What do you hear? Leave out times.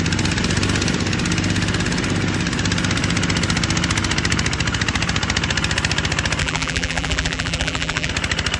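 Single-cylinder diesel engine of a two-wheel walk-behind tractor running steadily with a rapid chugging beat, under load as the tractor and its loaded trailer are stuck in deep mud.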